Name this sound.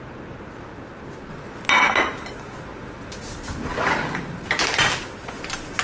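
dishes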